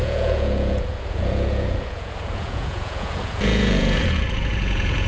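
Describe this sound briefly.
BMW F800GS's parallel-twin engine revving in repeated rising and falling surges as the motorcycle fords a shallow rocky river.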